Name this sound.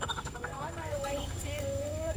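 motorcycle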